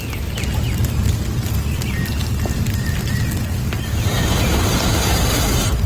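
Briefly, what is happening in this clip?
Outdoor ambience in light rain.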